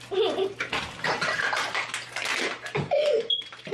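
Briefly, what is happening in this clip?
Several people gulping water from plastic bottles as fast as they can, with gurgling and sloshing, broken up by giggles and laughter.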